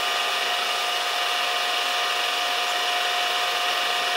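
Milling machine running with its spindle turning an end mill, giving a steady whine made of several fixed tones over a hiss, with no change in pitch or level.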